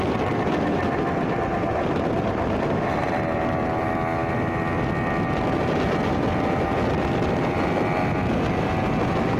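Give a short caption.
Yamaha DT 125's two-stroke single-cylinder engine riding along.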